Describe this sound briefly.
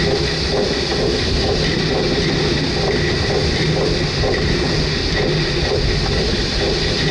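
Narrow-gauge (2 ft 6 in) steam locomotive running steadily along the line, heard from the front of the engine, with a rapid, continuous clicking rhythm of wheels on the rails.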